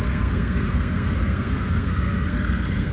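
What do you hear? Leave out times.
Steady low rumble with a fainter hiss above it, even throughout.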